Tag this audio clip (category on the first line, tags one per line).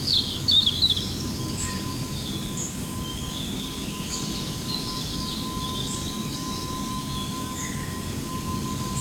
Soundscapes > Nature
data-to-sound
Dendrophone
modified-soundscape
raspberry-pi
soundscape